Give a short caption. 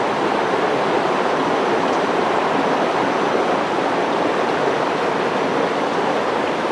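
Water rushing steadily over boulders in a small river cascade.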